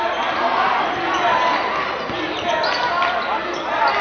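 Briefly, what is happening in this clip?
Gymnasium crowd calling out and talking over one another as a basketball is dribbled on the court.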